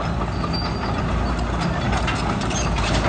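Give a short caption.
Sumitomo hydraulic excavator's diesel engine running steadily while its bucket digs into laterite soil, with many short clanks, knocks and scrapes of the bucket teeth on stony earth.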